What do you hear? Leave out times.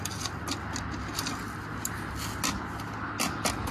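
Aluminium folding camp table being unfolded and set up: light metal rattles and clicks as the top and legs are handled.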